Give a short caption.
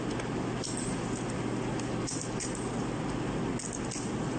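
Plastic 3x3 Rubik's cube layers clicking as they are turned one-handed. The short, sharp clicks come at an uneven pace, sometimes two or three in quick succession.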